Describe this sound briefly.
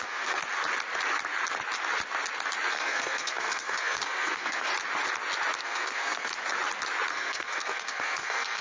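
A large crowd applauding, many hands clapping at once in a steady, unbroken ovation.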